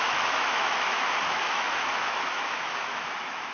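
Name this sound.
applause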